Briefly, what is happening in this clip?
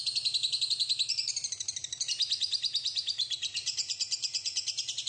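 Fischer's lovebirds chattering in the long, rapid trill called ngekek.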